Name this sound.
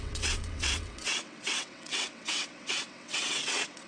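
spray can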